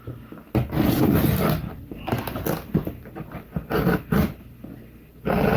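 A paper shipping mailer being handled and torn open by hand: rustling and tearing in bursts, with a couple of short sharp clicks about three and a half seconds in.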